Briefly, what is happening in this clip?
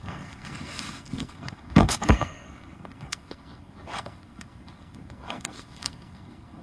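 Handling noises as a toy doll is moved about and set down: scattered small clicks and rustles.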